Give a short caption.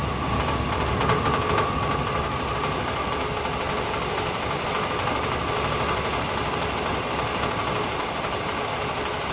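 A diesel hydraulic power unit running steadily while driving an auger drill that bores into the earth, with a faint steady whine through the engine noise.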